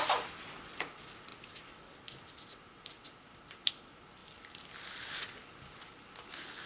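Protective cover sheet of a diamond painting canvas being handled and peeled up at a corner: soft rustling and crackling of the sheet with scattered light ticks, the sharpest about four seconds in and another near the end.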